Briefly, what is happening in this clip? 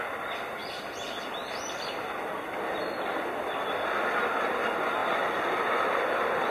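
5-inch gauge ride-on miniature train running along the track, its rolling noise growing steadily louder as it approaches. Small birds chirp above it.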